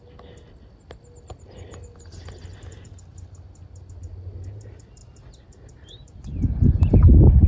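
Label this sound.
wind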